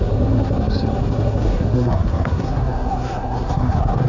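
Yamaha motorcycle engine running at low speed as the bike rolls slowly and pulls in to the curb. A faint steady higher tone sounds in the last second and a half.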